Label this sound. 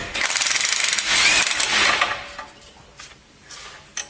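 impact wrench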